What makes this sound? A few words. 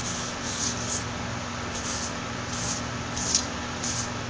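hum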